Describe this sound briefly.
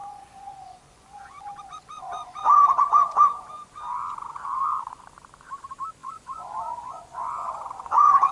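Zebra doves (perkutut) cooing.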